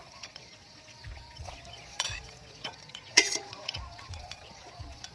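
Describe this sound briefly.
Puppies and chickens eating rice off a plate: irregular clicks and taps on the dish as beaks peck and mouths chew.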